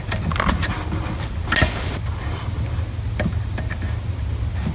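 A single sharp click just under two seconds in, among faint small ticks of handling: a throttle cable end snapping off its brittle plastic tab at the throttle lever as it is pushed free by hand.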